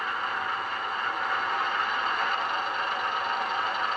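A LokSound sound decoder in a Bachmann 00 gauge Cravens class 105 diesel multiple unit model plays a steady diesel engine idle through the model's small onboard speaker. It sounds thin, with little bass.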